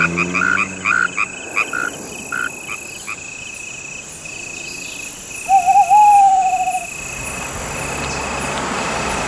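Night forest ambience: a low engine hum rising in pitch as the car pulls away, a quick run of short chirping calls, then one wavering owl hoot about five and a half seconds in, the loudest sound. A low rushing sound builds near the end.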